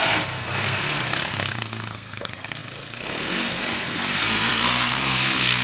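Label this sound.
ATV engine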